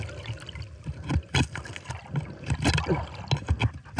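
Water heard through an underwater microphone, a bubbling, moving-water wash, with irregular sharp clicks and knocks against rock, loudest about one and a half seconds in and again near three seconds.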